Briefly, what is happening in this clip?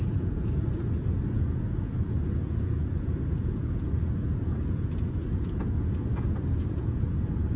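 Steady low rumble of a Boeing 787 airliner on final approach, heard inside the cabin: engine noise and airflow with no let-up.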